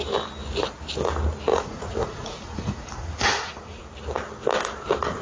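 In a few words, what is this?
biting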